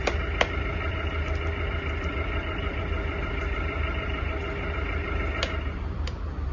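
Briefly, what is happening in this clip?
Remote-control scale model crawler loader running with a steady engine-like drone and whine.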